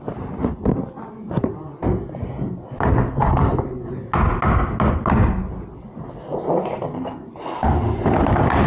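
Large plastic toy building blocks being knocked over and clattering onto a tabletop: a string of sharp knocks, with busier bursts of clatter near the middle and again near the end.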